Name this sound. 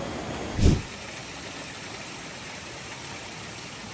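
river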